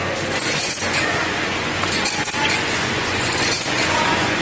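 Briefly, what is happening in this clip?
Tailoring scissors cutting through cloth along a chalked blouse pattern: a series of faint, crisp snips at an uneven pace.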